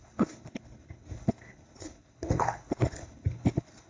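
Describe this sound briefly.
Risen yeast dough being kneaded by hand on a silicone pastry mat to knock it back: irregular dull slaps and squelches as it is pressed and folded.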